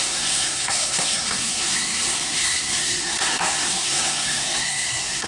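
Lobster chunks and minced garlic sizzling in a nonstick frying pan while a spatula stirs them, knocking against the pan a few times, loudest about three seconds in and again near the end.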